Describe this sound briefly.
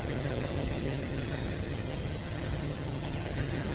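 Freight train passing close by.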